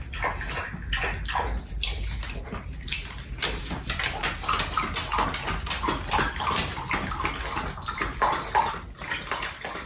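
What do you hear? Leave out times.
Dogs lapping water from a bowl one after the other, in quick, steady, repeated laps.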